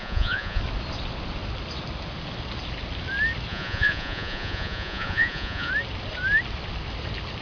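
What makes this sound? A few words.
whistling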